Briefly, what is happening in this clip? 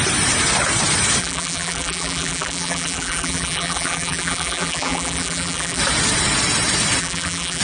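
Automatic cable coiling and tying machine running over a steady hum of factory noise.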